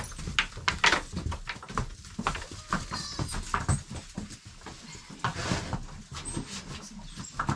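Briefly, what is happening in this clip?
Goats and kids in a pen.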